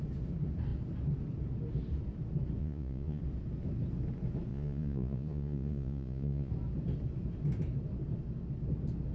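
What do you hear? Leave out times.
Steady low rumble of a Taiwan Railways express train running at speed, heard from inside the passenger car, with a few faint clicks from the wheels and car.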